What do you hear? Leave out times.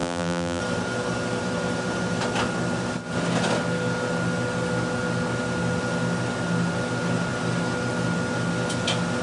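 Table saw running steadily with a constant motor hum.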